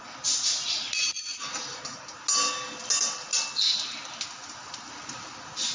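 Cumin seeds sizzling and crackling in hot oil in a steel kadhai, with irregular pops and a few metallic clinks of steel utensils against the pan. The sharpest, ringing clink comes about two and a half seconds in.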